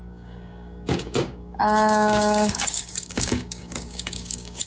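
Costume jewelry clinking and rattling as beaded necklaces, chains and bracelets are moved about in a heap: two sharp clicks about a second in, then a run of small metal and bead clicks in the second half. A short steady tone sounds just before the rattling.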